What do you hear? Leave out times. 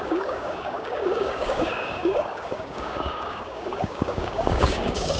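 River water gurgling and lapping against the hull of a boat on the current.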